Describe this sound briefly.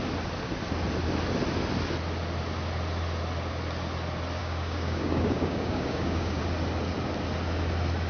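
Steady low drone of a passing cargo vessel's engine, under wind buffeting the microphone and the wash of water.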